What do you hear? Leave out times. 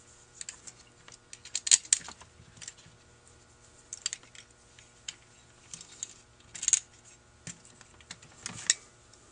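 Irregular light metallic clicks and taps as the parts of a Holley 2280 two-barrel carburetor are handled and fitted by hand, with no steady rhythm.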